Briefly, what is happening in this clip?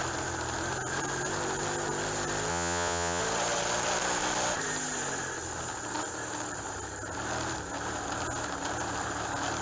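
Dirt-track race car engine at racing speed, heard from the cockpit.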